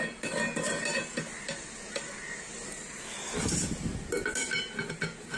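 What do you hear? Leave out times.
Glass kitchen canisters with stainless-steel sleeves being handled, their steel screw lids taken off and put back: a run of clinks and scrapes of metal on glass, some ringing briefly.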